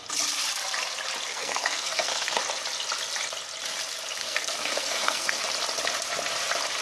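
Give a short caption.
Potato strips deep-frying in hot oil in a kadai.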